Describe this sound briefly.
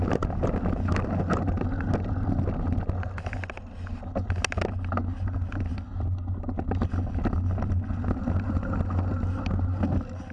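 Wind buffeting the camera microphone during a mountain bike ride, a steady low rumble over the hiss of knobby tyres on a dirt singletrack, with frequent small rattles and knocks from bumps in the trail.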